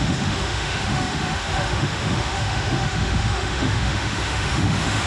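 Steady rumble of a vehicle driving along a flooded road, its engine and tyre noise heard from inside the vehicle.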